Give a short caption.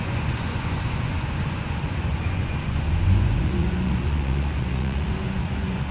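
Steady background rumble of road traffic.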